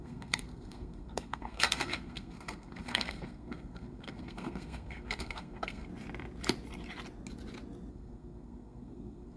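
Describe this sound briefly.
Cardboard and paper packaging handled by hands: scattered rustles, scrapes and small clicks as sleeve, box and insert are moved.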